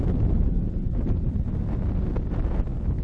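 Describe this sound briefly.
Fiat 850 Spyder's engine driven hard through an autocross course, heard from the open cockpit under heavy wind noise on the microphone.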